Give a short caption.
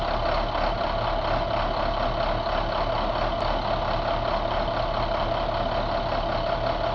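2007 International DT466E inline-six turbo diesel engine starting.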